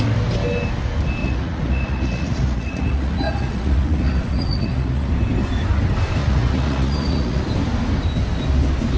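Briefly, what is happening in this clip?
Street traffic noise: a steady low rumble of passing vehicles.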